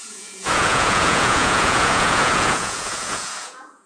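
New Shivam pressure cooker on a gas burner letting off its whistle: a loud jet of hissing steam starts sharply about half a second in, holds for nearly three seconds, then dies away. It is a test whistle, showing whether the new cooker builds pressure and whistles properly.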